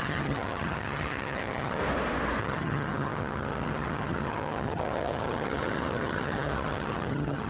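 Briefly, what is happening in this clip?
Road traffic on the roadway beside the footpath: cars passing in a steady rush of tyre and engine noise.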